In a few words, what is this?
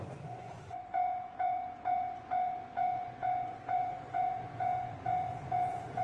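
level crossing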